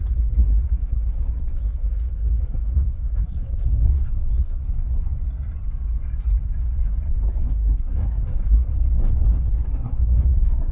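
Volkswagen Kombi van driving slowly, heard from inside the cab: a steady low engine and road rumble.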